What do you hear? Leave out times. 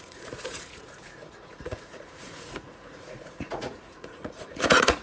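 Plastic shrink-wrap crinkling and tearing as a trading-card mega box is unwrapped and opened, with a few sharp louder rips.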